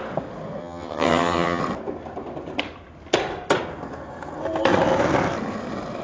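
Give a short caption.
Skateboard on concrete: several sharp clacks of the board's tail and deck hitting the ground, with stretches of hard wheels rolling over the concrete.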